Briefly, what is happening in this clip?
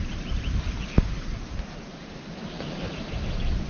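Outdoor ambience by a pond: faint short bird chirps several times over a steady noise bed.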